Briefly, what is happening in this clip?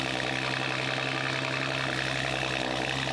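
2023 Audi RS5's twin-turbo 2.9-litre V6 idling on a cold start through 034 Motorsport high-flow catted downpipes and an AWE Touring exhaust.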